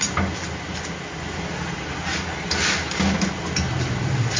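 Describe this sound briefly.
Long flat metal spatula scraping and tapping on an iron tawa as a roti is lifted, turned and pressed: irregular short clicks and scrapes throughout, over a low steady hum.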